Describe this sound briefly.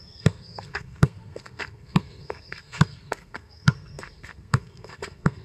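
A football kicked up repeatedly off the outside of the left foot.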